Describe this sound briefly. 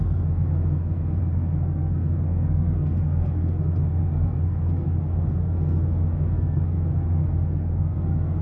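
Boeing 737-700 airliner cabin noise in flight: a steady low drone.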